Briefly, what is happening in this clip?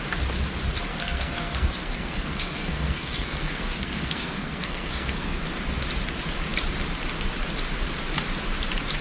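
Steady rain falling, with many separate drops heard as light ticks over a low rumble.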